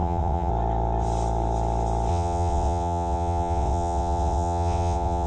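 A steady electrical hum made of several held tones, unchanging in pitch and level.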